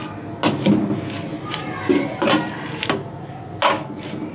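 A spatula knocking and scraping against a pan as it mixes a soft mash of boiled potato, noodles and vegetables. Irregular knocks come every half second to a second, and the loudest is about four seconds in.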